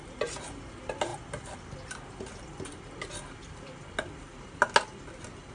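A spatula scraping thick chocolate batter out of a metal mixing bowl into a round baking tin, with scattered light clinks of utensil on metal; the sharpest knocks come at the very start and about four and a half seconds in.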